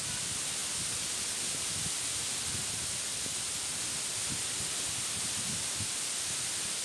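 Steady rushing of the Mumlava waterfall, water pouring over rock ledges into a pool.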